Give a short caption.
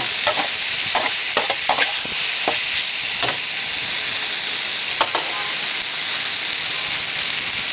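Stir-fried noodles with bean sprouts and beef sizzling on a hot pan.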